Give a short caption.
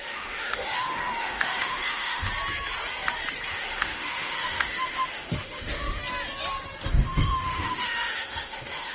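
Crowd of many overlapping voices chattering and calling out.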